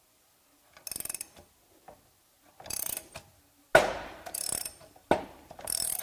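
Ratchet wrench clicking in four short bursts as it turns the forcing screw of a Posi-Lock puller, drawing a CVT variator apart against its spring tension. A sharp metallic clunk about four seconds in is the loudest sound.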